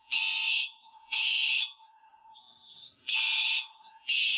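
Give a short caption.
Simplex 4901-9820 fire alarm horn sounding in the temporal code-3 pattern (three blasts, a pause, repeating), set off by a pull-station alarm. It is very loud.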